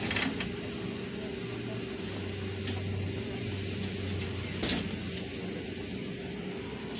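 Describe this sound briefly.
Cabin noise of a LiAZ 5292 city bus on the move: a steady engine and road rumble, with a high hiss that comes and goes several times.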